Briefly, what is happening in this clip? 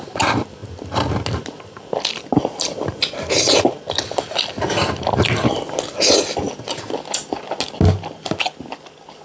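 A man chewing and biting crispy pata (deep-fried pork leg) with rice, close to the microphone: a run of irregular crunches and chewing noises.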